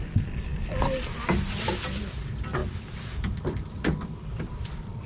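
Low rumble, wind and water around a small boat, with scattered light knocks and clicks at irregular intervals.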